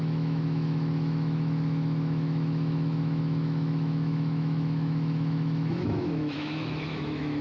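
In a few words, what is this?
truck engine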